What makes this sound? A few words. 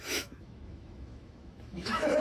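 sneeze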